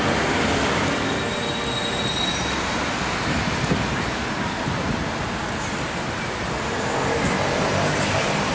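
Steady rumble of city road traffic mixed with wind buffeting the microphone.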